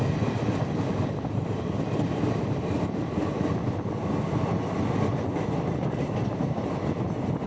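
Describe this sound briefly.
Passenger coaches of an Indian Railways express train running past close by, the wheels clattering steadily over the rail joints.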